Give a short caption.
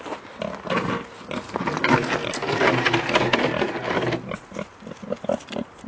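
A pig grunting and slurping with its snout in a rubber pan of warm hay-steeped water.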